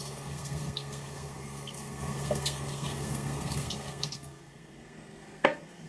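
Liquid running steadily, stopping about four seconds in, followed by two sharp knocks.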